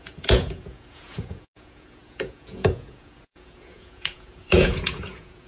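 Hard plastic knocks and clicks from a hand tapping and pressing the orange cap of a Gatorade GX squeeze bottle: about six separate knocks, the loudest a sharp snap about four and a half seconds in.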